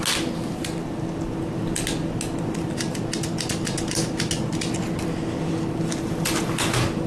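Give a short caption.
Scattered light plastic-and-metal clicks and knocks as a mechanical key switch is pushed into a keyboard's steel plate and the circuit board is handled.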